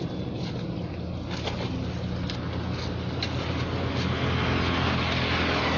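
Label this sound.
vehicle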